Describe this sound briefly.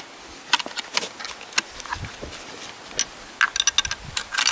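Irregular light clicks and small rattles of hands handling a bolt-action rifle and its gear.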